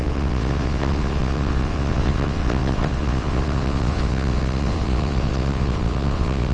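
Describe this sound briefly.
Heavy diesel engine of construction equipment running steadily.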